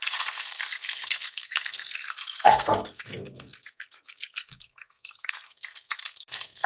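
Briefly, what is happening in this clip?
Young tabby kitten meowing in short, high mews: a few single mews.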